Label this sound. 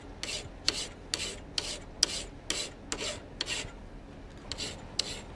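file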